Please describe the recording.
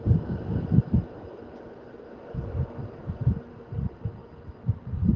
Sound effects > Vehicles
tram passing moving away
Tram passing by and continuing further onward at a distance with occasional wind distorting the recording. Recorded approximately 50 meters away from the tram tracks, using the default device microphone of a Samsung Galaxy S20+. TRAM: ForCity Smart Artic X34
urban, tram, transport